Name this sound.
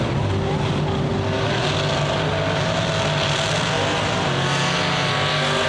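race car engine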